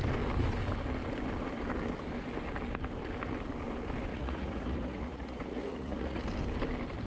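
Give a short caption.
Mountain bike rolling downhill on a dirt singletrack: wind buffeting the camera microphone over tyres rumbling on dirt and loose gravel.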